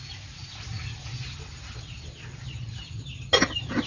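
An aluminium pot lid set down on the metal pot with a sharp clink about three and a half seconds in, and a lighter knock near the end. Faint bird chirps in the background.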